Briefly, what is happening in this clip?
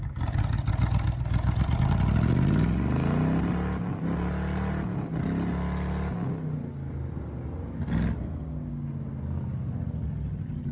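Pickup truck engine with a vertical stack exhaust being revved hard again and again, its pitch climbing and falling back with each rev.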